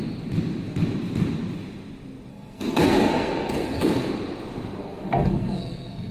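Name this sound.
squash ball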